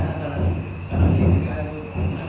福同宮, 桃米里Puli Township - In the temple square
In the temple square
Zoom H2n MS+XY